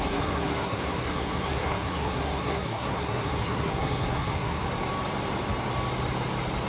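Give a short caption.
Scania R450 Euro 6 tractor unit's straight-six diesel engine idling steadily.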